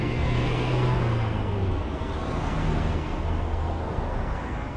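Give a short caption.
Steady road and wind noise from a moving car.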